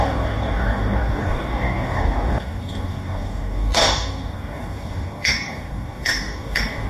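Finger snaps: four sharp, single clicks with a short room echo, the first about four seconds in and the other three following a second or less apart, over a low steady hum.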